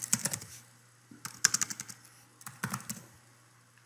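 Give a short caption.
Computer keyboard typing in three short bursts of keystrokes.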